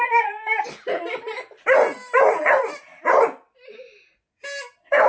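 Beagle howling and barking: a drawn-out falling howl at the start, then a run of four short, loud barks about one and a half seconds in, with a man's voice mixed in.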